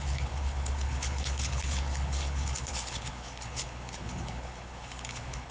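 Rustling and crinkling of a sheet handled by hand at close range, with scattered sharp ticks, over a steady low hum that swells for a few seconds after the start.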